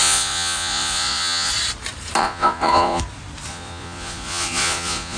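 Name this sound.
aerosol spray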